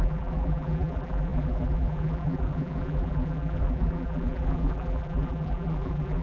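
Steady low rumble inside the cab of a Mercedes-Benz Actros L truck cruising at about 80 km/h: its 480 hp engine running under light load and the tyres on the road.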